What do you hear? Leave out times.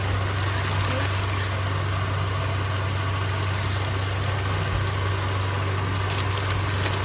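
A steady low hum with a few faint clicks over it.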